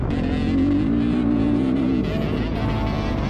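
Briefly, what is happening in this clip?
Dirt bike engine running and revving as it rides over sand, its pitch rising and falling with the throttle, heard from the rider's helmet camera.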